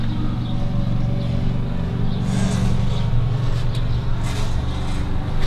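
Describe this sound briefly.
A steady, loud low mechanical hum, like a motor or engine running.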